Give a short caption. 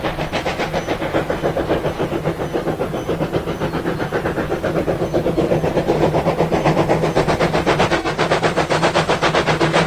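Steam locomotive 98 886, a Bavarian GtL 4/4 tank engine, running past with a steady rhythmic beat.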